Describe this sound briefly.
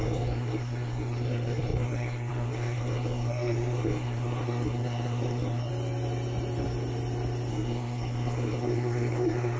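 Electric bench sharpening wheel running with a steady motor hum.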